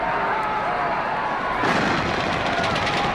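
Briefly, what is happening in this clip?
Dense layered sound-collage texture of many overlapping wavering pitched sounds.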